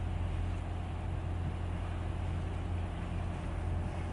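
A bumboat's engine running steadily under way, a constant low drone, with water rushing along the hull.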